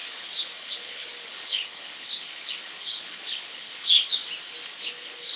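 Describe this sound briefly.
Teriyaki pork loin and potato slices sizzling on a gas grill's grates, a steady high hiss. Small birds chirp repeatedly in the background.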